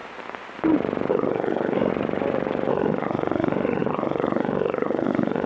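A steady mechanical whirr with a fast, even pulse starts suddenly about half a second in and runs on unchanged, heard through the hiss of an old optical film soundtrack.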